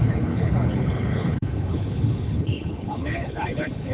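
Road traffic noise: a steady low rumble of vehicle engines, with a brief break in the sound about halfway through. Voices talking join in near the end.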